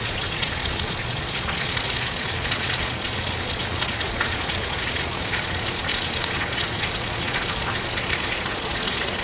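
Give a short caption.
Steady rain hiss with water pouring and splashing off a roof edge, sprinkled with scattered sharp drip clicks.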